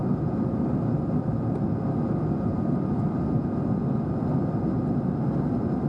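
Steady cabin roar inside an Airbus A220-100 on approach with flaps extended: rushing airflow and its Pratt & Whitney PW1500G geared turbofan engines, a deep, even rush with faint steady tones in it.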